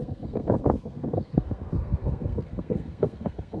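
Irregular low thumps and knocks, several a second.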